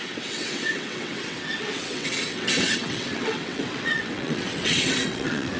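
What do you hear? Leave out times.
Loaded coal hopper cars rolling past on the rails in a steady, loud rumble, with steel wheels squealing in short high-pitched spells several times.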